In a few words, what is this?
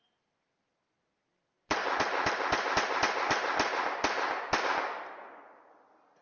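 pistol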